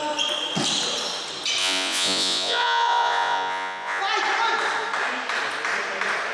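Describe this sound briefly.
Table tennis rallies: the celluloid-type ball clicking off bats and table in quick runs of strokes, broken by short pauses between points.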